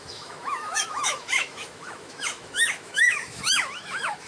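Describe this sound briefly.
Newborn puppies crying.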